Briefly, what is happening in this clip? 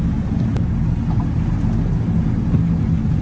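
Truck engine running with a steady low drone, heard from inside the cab, under a steady wash of noise from floodwater and rain on the road.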